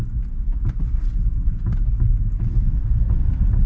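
Car engine and road noise heard from inside the cabin as the car drives along: a steady low rumble with faint scattered clicks.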